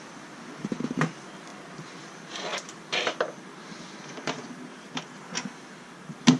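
Irregular light knocks and clicks with brief rustles from someone moving about and handling things. The loudest is a sharp knock about six and a half seconds in.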